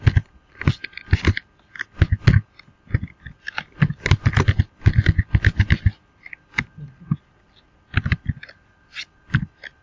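Typing on a computer keyboard: irregular key clicks, with a quick run of keystrokes around the middle.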